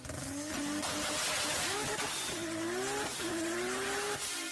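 MK4 Toyota Supra's 2JZ straight-six at high revs through a large single exhaust pipe, with a rushing noise under the engine note. The pitch wavers up and down, then drops sharply and climbs again near the end.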